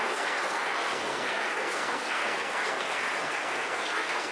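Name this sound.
applause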